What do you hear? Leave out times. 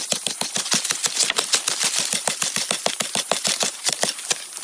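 A hand digging tool chopping repeatedly into the earth and roots around bamboo shoots.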